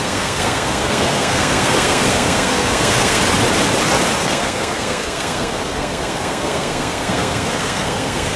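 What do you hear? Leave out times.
Ocean surf breaking on a flat sandy beach, a steady roar of water that swells and eases as waves come in, with wind buffeting the microphone.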